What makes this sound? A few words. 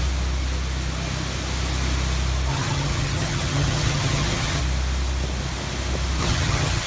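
boat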